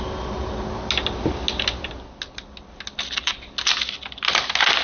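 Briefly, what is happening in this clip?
A metal cookie stamp pressed again and again into rolled-out cookie dough on parchment paper: three bunches of small taps, clicks and paper crinkles.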